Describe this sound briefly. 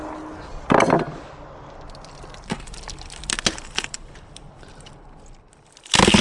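Bison rib cage being broken apart by hand and knife.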